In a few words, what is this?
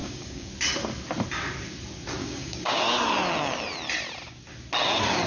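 electric drill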